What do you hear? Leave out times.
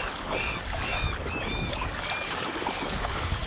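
Wind buffeting the microphone over small waves washing on a pebble beach, with a few sharp clicks.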